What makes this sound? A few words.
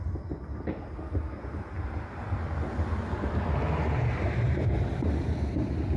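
vehicle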